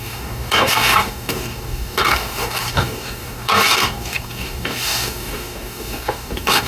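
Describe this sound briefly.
Slotted spatula scraping and clacking against a baking sheet as baked dog treats are turned over one at a time.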